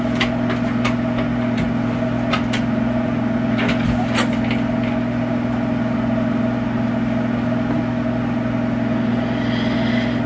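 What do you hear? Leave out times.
Steady low electrical hum.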